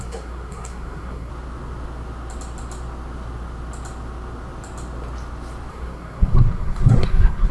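A few faint, scattered computer mouse clicks over a low steady hum, as stamps are selected in a list. In the last second and a half comes a louder, low muffled noise.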